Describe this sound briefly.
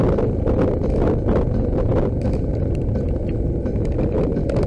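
Dirt bike engine running steadily while the bike is ridden.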